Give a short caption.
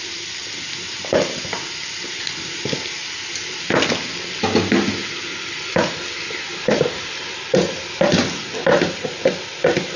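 Diced pork offal sizzling as it is tipped into hot dendê oil in an aluminium pot.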